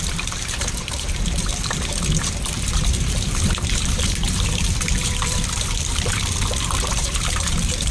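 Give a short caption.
Steady rain falling in a thunderstorm.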